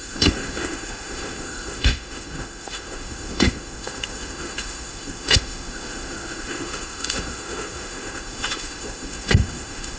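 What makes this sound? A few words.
knocking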